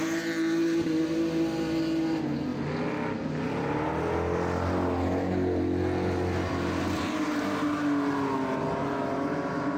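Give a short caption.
Stock cars racing on a dirt oval: several engines revving hard, their pitch rising and falling again and again as the cars accelerate and lift off around the track.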